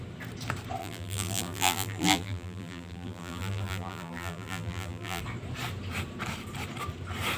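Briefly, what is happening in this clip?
Fingertips sprinkling and rubbing coloured sand onto a sticky sand-art card.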